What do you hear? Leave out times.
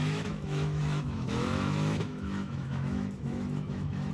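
Car engine revving hard, its pitch dropping and climbing back up several times and held high in between, with tyres spinning and squealing under the power.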